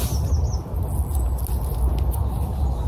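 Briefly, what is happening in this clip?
A small songbird singing.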